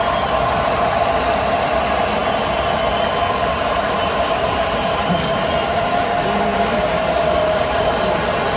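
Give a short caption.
Steady crowd hubbub: many voices at once, blended into a continuous din with no single speaker standing out.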